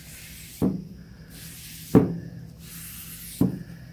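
Polyurethane finish being wiped by hand over a wooden board: soft rubbing with three short knocks about a second and a half apart, the loudest about two seconds in.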